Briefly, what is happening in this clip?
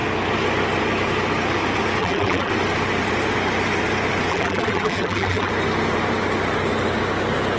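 Massey Ferguson 7250 DI tractor's diesel engine running steadily while driving a PTO trencher whose digging chain cuts through soil.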